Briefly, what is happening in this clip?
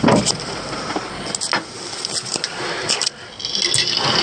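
Scattered knocks and light clinks as things are handled and set down on a table.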